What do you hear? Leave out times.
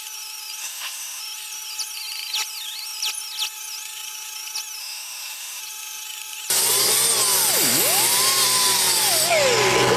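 Small die grinder with a wire wheel spinning at high speed and scrubbing a cast-iron hibachi bowl: a high whine with scratching and sharp ticks as the wheel hits the metal.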